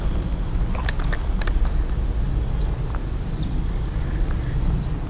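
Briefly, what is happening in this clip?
Steady high-pitched insect trill from the creekside woods.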